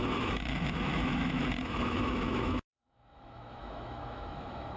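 Steady, loud rush of jet engine and airflow noise inside an F-16 cockpit, with a low hum under it, cutting off abruptly about three seconds in. After a brief gap, the same F-16's jet engine is heard from the ground as a quieter, steady distant roar.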